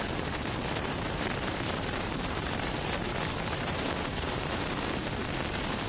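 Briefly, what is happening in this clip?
A 1973 Triumph Tiger's parallel-twin engine runs steadily at cruising speed, mixed with the rush of wind over the microphone. The level holds even, with no gear changes or revving.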